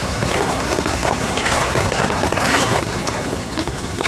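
Monsoon rain falling steadily: an even hiss with many drops ticking irregularly close by.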